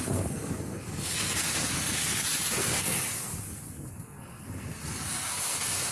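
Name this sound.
wind and surf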